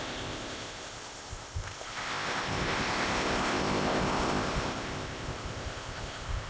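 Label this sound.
sea waves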